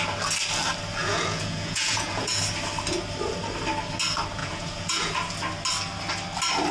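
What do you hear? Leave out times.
Wood-pressed ghani oil mill grinding coconut pieces in its steel bowl: a steady machine hum under dense crackling and clinking.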